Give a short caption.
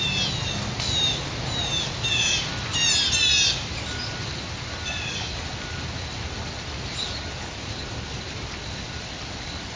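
Blue jay calling.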